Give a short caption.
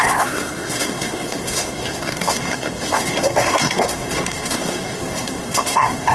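Several young puppies whimpering and squeaking in short high-pitched calls, over light scuffling and rustling as they move about on bedding and newspaper.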